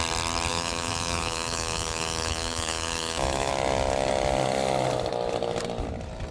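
Small air-cooled gas outboard motor, the cheap kind sold on Amazon, running steadily at speed as it pushes a jon boat, with a buzzy tone like a chainsaw. Its pitch drops a little about three seconds in, and it grows fainter near the end. The motor only reaches about half throttle, which the owner puts down to a faulty throttle cable.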